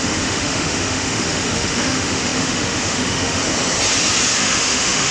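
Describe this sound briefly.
Fiber cement board production line machinery running: a steady, even din of conveyors and plant with a faint low hum.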